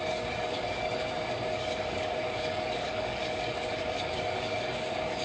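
Lennox gas furnace running with its burners firing: a steady hum and rush with one constant mid-pitched tone that does not change.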